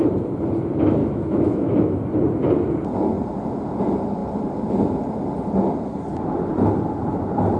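Running noise of the Kintetsu 80000 series Hinotori electric express train heard from inside its front car: a steady rumble of wheels on rail as it crosses a steel truss bridge.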